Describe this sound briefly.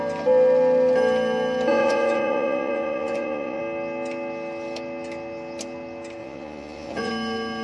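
Moathe grandfather clock chiming: the movement's hammers strike the hanging chime rods one after another, each rod ringing on and slowly fading. The notes come at different pitches in a slow, uneven run.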